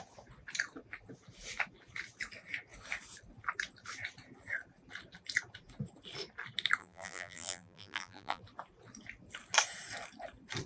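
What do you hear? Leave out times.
Close-miked eating sounds: chewing food in a thick spicy sauce, with short, irregular wet clicks.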